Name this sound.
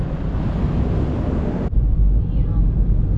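car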